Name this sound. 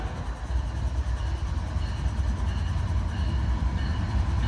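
train horn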